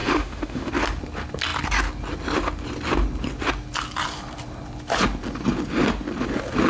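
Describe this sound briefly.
Refrozen humidifier frost being bitten and chewed: a dense run of sharp, irregular crunches.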